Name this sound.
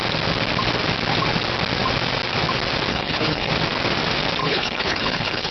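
ticking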